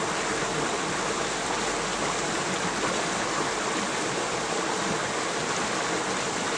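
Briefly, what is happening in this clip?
A quieter outdoor background fades away.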